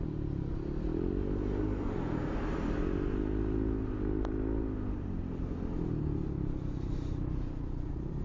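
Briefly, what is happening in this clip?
Yamaha NMAX 2020 scooter's single-cylinder engine running while under way, its pitch rising and falling with the throttle.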